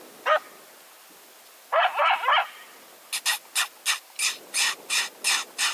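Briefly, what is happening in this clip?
Coyote barking.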